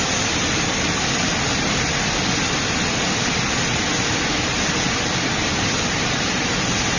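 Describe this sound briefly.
Water cascading down the face of a concrete dam spillway into the pool below.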